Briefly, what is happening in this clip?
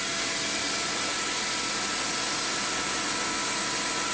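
Canister vacuum cleaner running steadily with a constant motor whine, its hose sucking up tile debris and dust from a bare subfloor.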